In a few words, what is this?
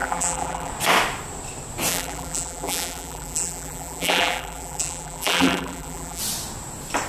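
ferro rod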